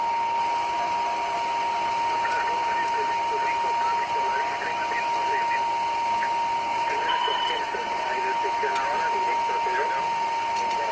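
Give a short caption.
Flight-deck noise of a Bombardier CRJ-200 regional jet on final approach: a steady rush of airflow and engine noise.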